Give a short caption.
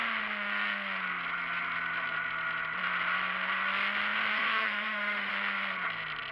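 Rally car engine heard from inside the cabin at speed on a dirt road, revs rising and falling through gear changes, over a steady hiss of tyre and road noise.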